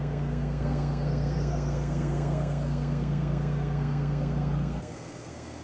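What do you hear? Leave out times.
Dual sanitary auger filler and bottle conveyor running.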